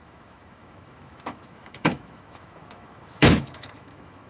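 Three sharp knocks, the last and loudest about three and a half seconds in, followed by a few lighter clicks.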